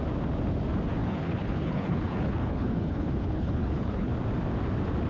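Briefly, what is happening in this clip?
Steady rush of airflow over a Schweizer 1-23 glider's canopy and fuselage in unpowered flight, with wind buffeting the microphone.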